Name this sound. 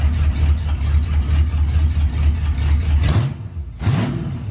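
car engine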